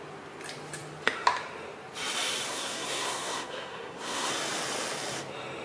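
Two sharp clicks about a second in, then a person blowing three long breaths onto a freshly glued joint, to blow off the excess glue and make it dry faster and hold stronger.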